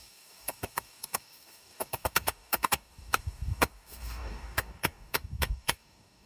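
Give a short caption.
A small hammer tapping on a Hults Bruk axe head while hanging it back on its wooden handle.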